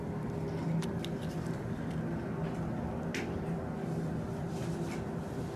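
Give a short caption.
Steady hum and rumble of an Otis elevator car travelling down, heard from inside the car.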